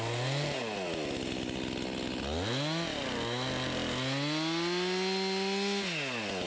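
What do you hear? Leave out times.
Stihl MS 362 two-stroke chainsaw bucking a felled log.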